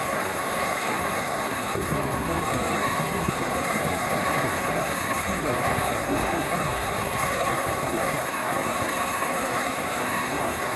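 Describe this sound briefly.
Single-engine turbine helicopter, of the AS350 AStar type, running on the ground with its rotor turning ahead of lift-off: a steady rushing rotor and engine noise with a constant high turbine whine.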